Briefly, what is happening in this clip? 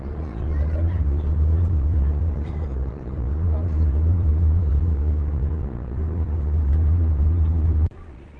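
Steady low drone of an airliner cabin in flight.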